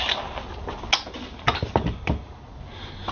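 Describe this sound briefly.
Corded electric drill boring a hole through a small wooden spacer block into the board beneath.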